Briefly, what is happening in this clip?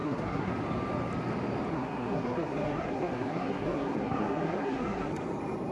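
Steady outdoor rumble of distant traffic and construction machinery.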